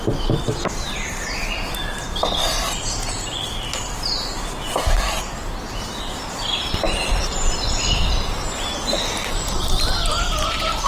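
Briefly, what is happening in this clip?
Birds chirping over a steady background hiss.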